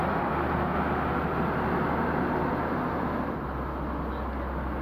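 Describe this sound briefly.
Hydraulic excavator's diesel engine running steadily at close range.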